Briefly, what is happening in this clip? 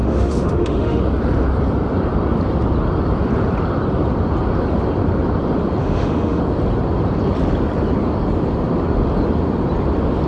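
Steady low rushing noise.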